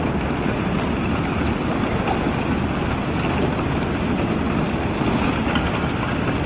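River drift ice grinding and crackling as the floes press and scrape against each other: a steady noise full of small clicks and crunches.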